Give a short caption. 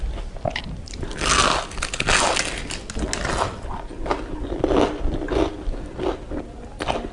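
Close-up chewing and crunching of food eaten by hand: rice with dry pea curry and crisp battered chive fritters, with a few louder crunchy bites.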